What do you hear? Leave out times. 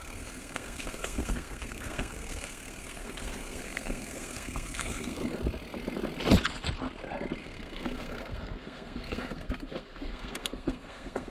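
Mountain bike riding down a dirt trail: steady tyre noise and rattling of the bike over the ground.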